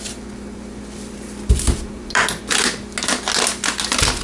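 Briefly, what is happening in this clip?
Crinkling and rustling of a paper Epsom salt bag being handled and cut open with scissors.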